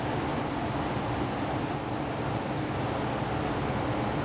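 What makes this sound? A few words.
machine hum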